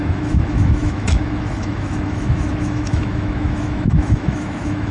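Pencil scratching on paper as lines are drawn, with a few soft knocks and one sharp click just under one and a half seconds in, over a steady low hum.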